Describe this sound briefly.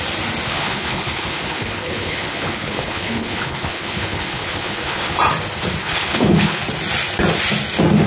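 Ponnanganni greens and soaked moong dal sizzling in a hot kadai with a steady hiss.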